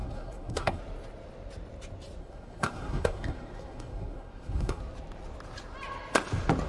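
Badminton rackets striking a shuttlecock in a doubles rally: a string of sharp cracks, roughly one every second or so, with a few brief squeaks late on.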